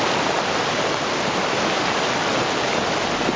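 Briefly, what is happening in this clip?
A mountain river at near flood stage rushing through whitewater rapids, a steady loud rush of water.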